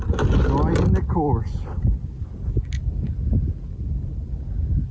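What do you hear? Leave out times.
Wind rumbling on the microphone, with a few faint clicks.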